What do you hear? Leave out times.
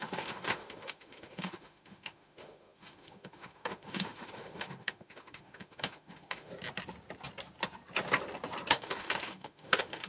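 Irregular plastic clicks, taps and rattles as hands unclip and handle parts of a laser printer's plastic chassis and cable guides, in bunches with short pauses between.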